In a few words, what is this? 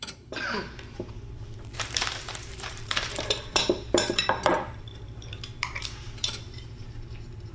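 spoon and bowl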